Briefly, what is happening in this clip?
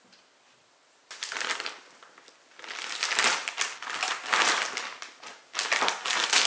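Plastic packaging of a bag of assorted hot pot balls crinkling and rustling in three long bursts as the bag is opened and handled.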